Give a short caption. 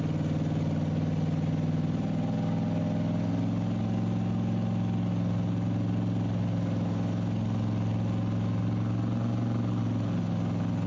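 Lifted Chevy Blazer mud truck's engine running loudly at a steady speed while it crawls through water and mud.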